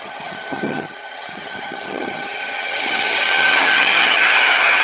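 London Midland Class 350 Desiro electric multiple unit passing through at speed. The rush of wheels and air builds from about two seconds in and becomes loud, with a steady high whine running through it.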